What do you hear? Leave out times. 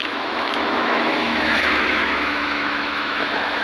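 A passing motor vehicle.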